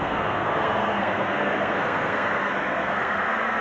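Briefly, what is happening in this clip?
Heavy lorry diesel engines running close by, a steady loud noise.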